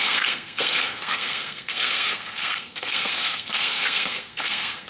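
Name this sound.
scraping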